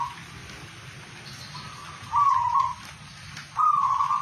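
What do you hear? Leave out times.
Caged zebra dove (perkutut) cooing.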